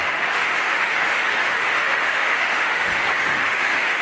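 A congregation applauding: steady, sustained clapping.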